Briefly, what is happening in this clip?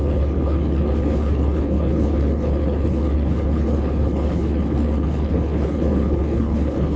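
Cabin noise of an Airbus A320-family airliner in flight: the jet engines and the rush of air give a loud, steady low rumble that does not change.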